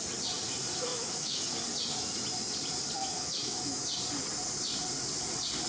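Loud high-pitched insect chorus in forest, a steady buzz that dips in pitch in a loose pulsing rhythm, cutting off suddenly near the end.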